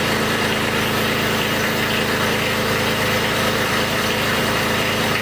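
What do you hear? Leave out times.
Kubota compact tractor's diesel engine running steadily while the front loader's hydraulics raise and work the quick-attach pallet forks.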